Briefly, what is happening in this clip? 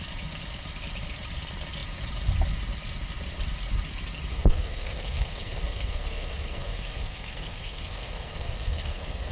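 Cartridge razor (Jeremy's Razors) scraping through lathered beard stubble in short strokes, over water running from a sink tap.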